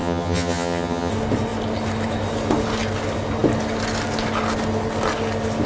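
Blanched cabbage leaves being folded by hand around a minced-meat filling on a stainless steel counter: soft rustling and squishing with a few light taps, over a steady low hum of kitchen equipment.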